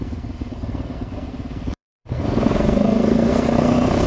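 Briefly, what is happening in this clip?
Trail motorcycle engines running along a dirt lane, their pitch rising and falling with the throttle.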